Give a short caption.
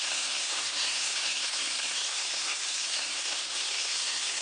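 Breaded fish fillets frying in shallow oil in a skillet, a steady sizzle.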